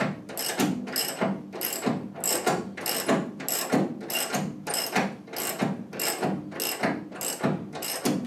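Hand ratchet wrench clicking in steady, even strokes, about three clicks a second, as it winds down a coil spring compressor on the front suspension; the clicking stops shortly before the end.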